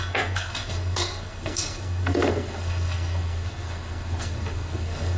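Irregular light knocks and clicks, about a dozen, over a steady low hum; the loudest knock comes about two seconds in.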